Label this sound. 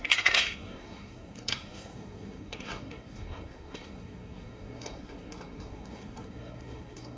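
timing chain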